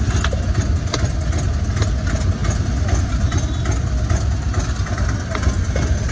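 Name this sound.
street traffic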